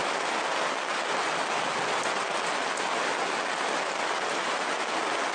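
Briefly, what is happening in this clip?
Steady, heavy rain falling on leaves and splashing into a puddle.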